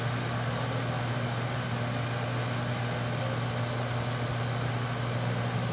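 Steady low hum under a constant even hiss, with no distinct events.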